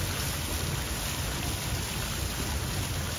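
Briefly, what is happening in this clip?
Public fountain's jets splashing steadily into its stone basin, a continuous rushing patter of falling water.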